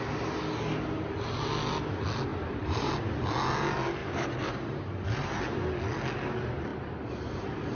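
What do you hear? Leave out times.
Monster truck's supercharged V8 engine running loud and revving.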